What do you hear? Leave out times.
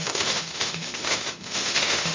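Clear plastic wrapping crinkling as a packaged camera sensor cleaning kit is handled.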